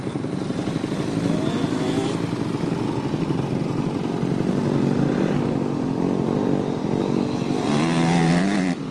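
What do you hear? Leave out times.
Off-road motorcycle engine being ridden hard, its pitch rising and falling again and again as the throttle opens and closes through the gears.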